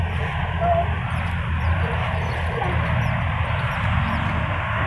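Pet otter giving a few faint short squeaky chirps, over a steady low rumble and hiss.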